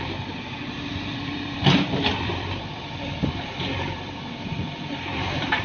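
JCB 3DX backhoe loader's diesel engine running steadily while the backhoe digs soil. Sharp clanks come about two seconds in and again near the end.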